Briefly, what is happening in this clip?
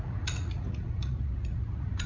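Metal spoon and fork clinking against a ceramic plate and a small sauce bowl: a few light clinks.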